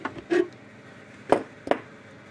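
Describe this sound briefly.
Handling noise of a fence charger being reassembled: irregular clicks, knocks and rubbing of its metal case, battery and parts against each other and the workbench.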